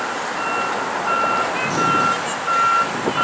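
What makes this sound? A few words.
backup alarm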